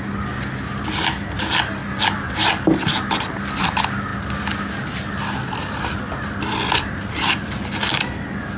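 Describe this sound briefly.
Palette knife scraping white texture paste across a plastic stencil on a coaster, in short irregular strokes with a few sharp clicks.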